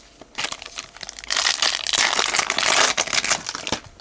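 A trading-card pack wrapper crinkling as it is handled and opened, louder through the middle and stopping shortly before the end.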